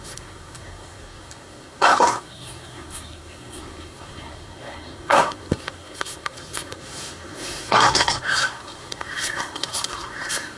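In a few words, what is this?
steel bowl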